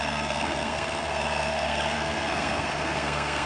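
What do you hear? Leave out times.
Kubota L5018VN tractor's diesel engine working under load while its rear rotary tiller churns the soil, with a steady whine over the engine.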